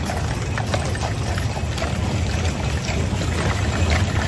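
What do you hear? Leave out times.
Draft-horse-drawn wagons rolling over brick paving: a steady, loud rumble of wheels with many small clicks of hooves and wheels on the paving.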